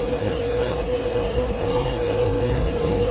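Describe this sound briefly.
A steady mid-pitched hum on a single unchanging pitch over faint background hiss, with a couple of brief faint ticks.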